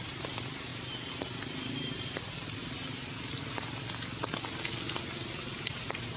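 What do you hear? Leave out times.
Steady rain falling on forest leaves, a constant hiss with many small sharp drop hits, over a low background murmur.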